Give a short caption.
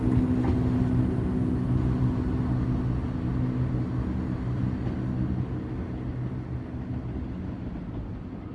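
Chiltern Railways diesel multiple unit moving along the platform: a steady diesel engine hum with wheel and rail noise.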